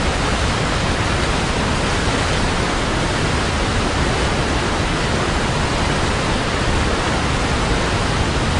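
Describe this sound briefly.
A small waterfall pouring and splashing over rocks right beside the microphone: a loud, steady rush of water that does not change.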